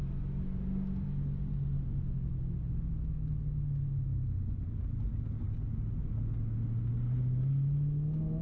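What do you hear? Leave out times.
Ford FPV GT Falcon's 5.4-litre V8 engine running under load, heard from inside the cabin with road and tyre noise.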